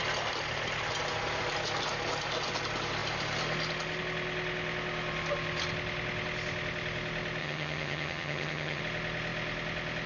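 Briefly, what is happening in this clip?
John Deere 110 TLB's diesel engine running steadily.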